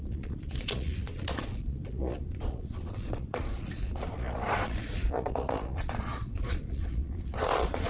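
Pages of a hardcover picture book being opened and turned: soft paper rustles and scattered small clicks and scrapes of handling, over a low steady room hum.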